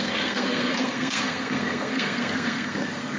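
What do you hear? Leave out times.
Bachmann OO gauge Class 20 model locomotive running along the track: a steady small-motor hum with scattered light clicks.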